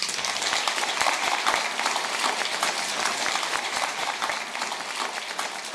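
Audience applauding: many hands clapping in a dense patter that slowly dies down.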